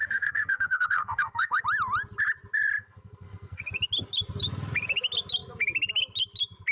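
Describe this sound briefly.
Borneo white-rumped shama (murai batu) singing loudly. Quick short rising whistles give way to long unbroken rolling trills, the 'ngeroll' that keepers prize.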